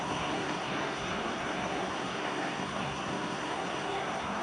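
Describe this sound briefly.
Airbus A350 XWB's Rolls-Royce Trent XWB turbofans running at taxi power: a steady jet whine with several high thin tones over a broad rushing hiss.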